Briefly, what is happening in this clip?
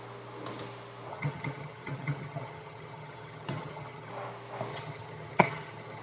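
Sporadic keystrokes on a computer keyboard.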